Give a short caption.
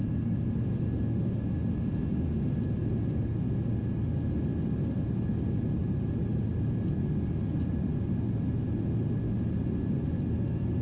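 Cabin noise of an Embraer 145 regional jet climbing after takeoff: a steady low rumble from its rear-mounted Rolls-Royce AE 3007 turbofans and the rushing air, with a faint steady whine above it.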